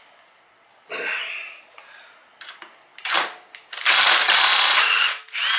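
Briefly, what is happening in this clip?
Hand tools loosening the 10 mm bolts of a Honda Civic Hybrid CVT's lower pan: scattered clicks and metal knocks.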